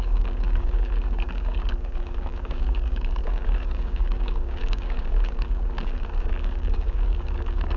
Utena, Lithuania, snowflakes on soviet barrack
snowflakes fall on abandoned soviet army building. recorded with two contact mics and electromagnetic antenna priezor
1 December 2018, ~15:00